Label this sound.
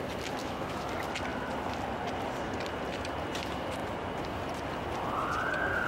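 siren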